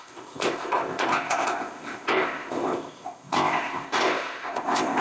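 Metal safe deposit box being handled: its hasp and lid clack shut, with a series of sharp metallic clacks and short scrapes.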